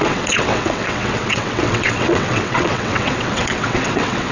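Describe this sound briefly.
Close-up sounds of eating rice and side dishes by hand: chewing and mouth smacks, with fingers gathering food on a plate, heard as many short, irregular clicks and smacks.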